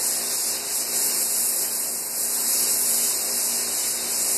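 Airbrush hissing as paint is sprayed onto a largemouth bass skin mount, over a steady hum.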